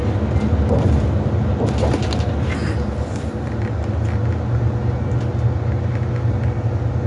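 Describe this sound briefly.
Coach engine running, heard inside the passenger cabin as a steady low hum. Occasional short knocks and rattles come through it.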